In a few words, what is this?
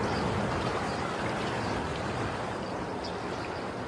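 outdoor ambience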